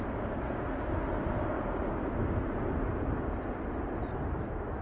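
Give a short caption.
The four jet engines of an Emirates Airbus A380-800 at climb power just after takeoff, a broad steady roar that slowly fades and dulls as the airliner climbs away.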